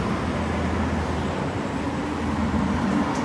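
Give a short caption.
Street traffic noise.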